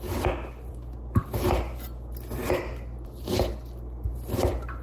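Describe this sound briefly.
Kitchen prep sounds: sharp knocks of a knife and utensils on a wooden cutting board, with the clatter of cookware.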